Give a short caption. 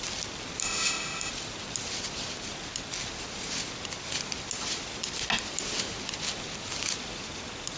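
Metal knitting needles clicking faintly and irregularly as stitches of wool are knitted.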